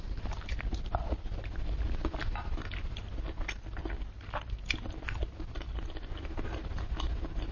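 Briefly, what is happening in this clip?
Close-miked chewing and mouth sounds of someone eating beef meatball soup (bakso), with scattered clicks of a metal spoon against the bowl, one of them ringing on briefly.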